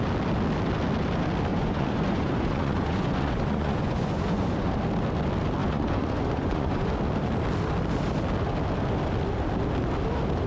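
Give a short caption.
Unlimited hydroplane's Lycoming T55 gas-turbine engine running at racing speed, heard onboard as a loud, unbroken rush of engine and wind noise that holds an even level throughout.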